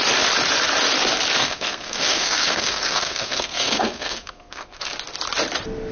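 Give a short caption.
Clear plastic parts bags crinkling and rustling as they are handled, in uneven bursts.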